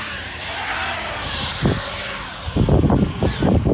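Traxxas MAXX RC monster truck's brushless electric motor whining, rising and falling in pitch as the truck is driven hard across concrete. There is one short low thump about two seconds in, then a run of loud low thumps and rumbling in the last second and a half.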